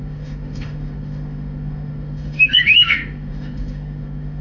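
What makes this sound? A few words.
bulbul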